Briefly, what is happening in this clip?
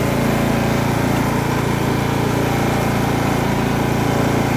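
Riding lawn mower's engine running at a steady speed while it mows.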